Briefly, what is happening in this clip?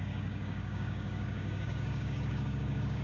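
1984 7.4 L 454 big-block V8 running loud through an open exhaust, cut before the catalytic converter with no mufflers, as it pulls a pickup truck down the road, heard from inside the cab.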